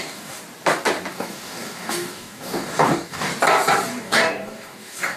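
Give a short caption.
Stainless-steel cover of a wall-mounted glue-board insect trap handled and lifted off: metal clattering, scraping and knocking.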